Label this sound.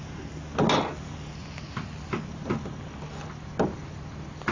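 ladle in pan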